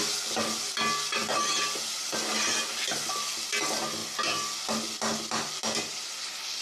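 Chopped tomatoes with onion and ginger-garlic paste frying in oil in a steel pot: a steady sizzle, with a metal spoon scraping and clicking against the pot as the mixture is stirred. The stirring stops about six seconds in while the sizzle goes on.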